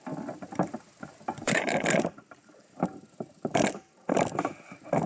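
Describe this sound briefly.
Handling noise from the camera being zoomed and moved: a few irregular knocks and rustles.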